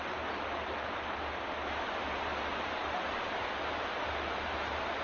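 Steady rushing of river water, an even noise with a low, wavering rumble underneath.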